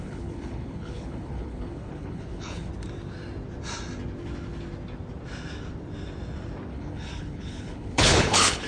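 Steady low drone of aircraft engines heard from inside the cabin, with short gasping breaths, then one loud bang near the end.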